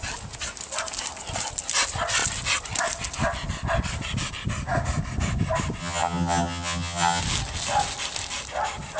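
A dog panting hard, about two quick breaths a second, over crackling of dry leaf litter and twigs.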